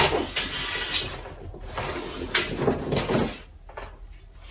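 Handling noise from a disassembled antenna's thin wire elements, copper coils and white insulators being slid and lifted across a wooden worktop: rustling, scraping and light clatter. It starts suddenly, with more clatter about two and a half to three and a half seconds in, then dies down in the last second or so.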